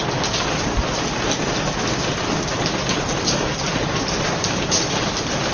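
Steady rain, an even hiss with scattered sharper drop hits.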